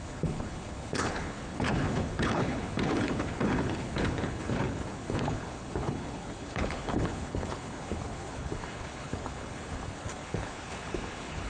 tip tap on the wooden platform
Santa Maria dello Spasimo, former church, 21/03/2009